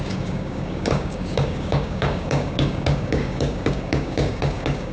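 Wooden rolling pin pounding a folded block of puff pastry dough on a wooden table: about fifteen quick, sharp knocks at roughly four a second, starting about a second in. The pounding flattens the cold, butter-layered dough so that it is easier to roll.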